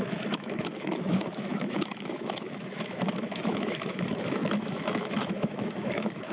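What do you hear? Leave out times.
Steady underwater rumble picked up by a submerged camera, with many small clicks and ticks throughout.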